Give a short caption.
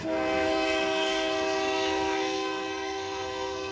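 GE AC4400CW freight locomotive's air horn sounding two long blasts, several notes held at once in a chord.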